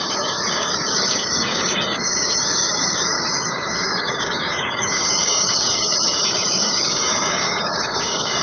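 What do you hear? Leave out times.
TIG welding arc hissing steadily while filler rod is fed into a joint between a brass block and a steel plate.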